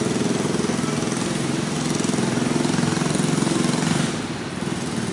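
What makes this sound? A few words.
engine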